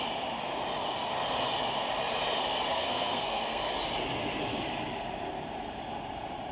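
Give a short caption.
LMS Stanier Black 5 4-6-0 steam locomotive with a train of coaches passing through at speed.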